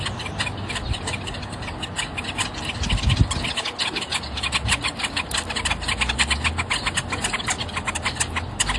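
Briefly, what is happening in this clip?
A flock of Brewer's blackbirds, European starlings and sparrows feeding right beside the microphone: a dense run of quick, sharp pecking taps on pavement that thins out in the later part, over a low rumble.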